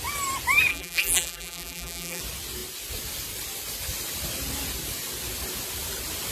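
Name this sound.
animal call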